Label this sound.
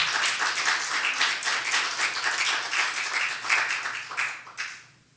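applause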